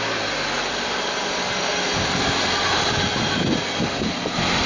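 A car driving by: a low engine hum under a loud, steady rush of road and wind noise, which cuts off suddenly about four and a half seconds in.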